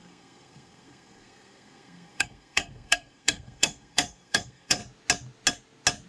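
Hammer tapping gently on a threaded tool set on the tappet, reseating the lower suction valve in a General Pump GP5132 pump head. About a dozen sharp, even metallic taps, roughly three a second, starting about two seconds in.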